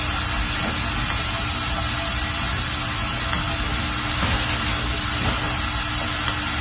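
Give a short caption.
Steady hiss with a faint steady hum from the Wilesco D20 model steam engine's boiler heating over its solid-fuel burner.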